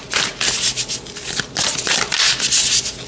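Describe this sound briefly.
Tarot cards being shuffled and handled.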